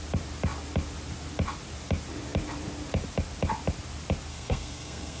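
About a dozen faint, sharp, irregular taps of a stylus tip on an iPad's glass screen while numbers are handwritten.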